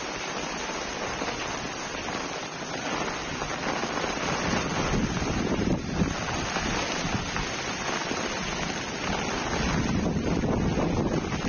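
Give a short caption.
Heavy monsoon rain falling steadily on rice paddies and vegetation.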